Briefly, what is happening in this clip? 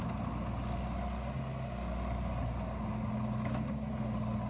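Bobcat T750 compact track loader's diesel engine running steadily while the machine works.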